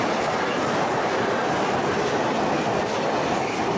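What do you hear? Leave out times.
A freight train of tank wagons rolls past with a steady whine over the wheel noise.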